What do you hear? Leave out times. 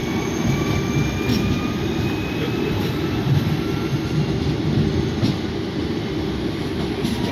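Alstom Régiolis regional train pulling away under electric traction, its traction inverters whining in a set of steady tones over a low rumble.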